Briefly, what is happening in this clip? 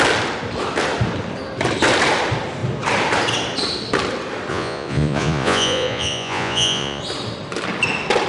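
Squash rally: the ball is struck by rackets and smacks off the walls in quick, uneven succession, with sneakers squeaking on the wooden court floor between shots.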